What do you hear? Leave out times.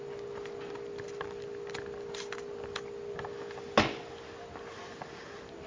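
A steady low hum runs throughout, with scattered light clicks and ticks.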